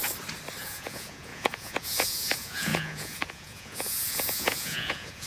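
A plastic water pipe rubbing and sliding as it is fed by hand down a borehole, with repeated bursts of hiss about once a second and scattered sharp clicks.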